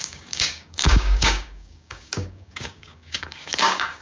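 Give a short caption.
Kinder Joy egg packaging being handled and opened: the sealed foil lids are peeled and torn off, and the plastic shells and spoon crinkle and click, in irregular bursts with quiet gaps between them.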